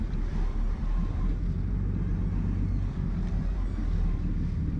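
Sport-fishing boat's engine running with a steady low rumble, mixed with wind on the microphone.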